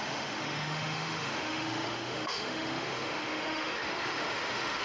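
A metal fork clinks once against a ceramic plate about halfway through, over a steady low hum.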